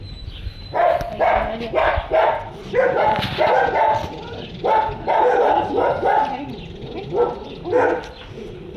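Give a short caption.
A dog barking again and again, short barks coming in runs with brief pauses between them.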